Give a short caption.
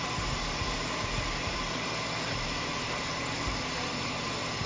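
Steady machine noise with a low hum, from a CNC wire-cutting (wire EDM) machine running in a machine shop.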